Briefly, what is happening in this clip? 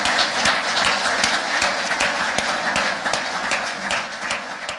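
Audience applause, many hands clapping.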